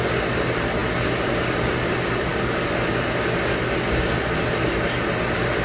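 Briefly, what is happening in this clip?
Steady low mechanical hum with an even hiss, unchanging throughout.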